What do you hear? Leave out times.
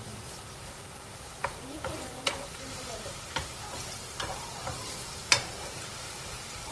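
Minced garlic sizzling steadily as it fries in a stone-coated frying pan, while a wooden spoon stirs it and knocks against the pan.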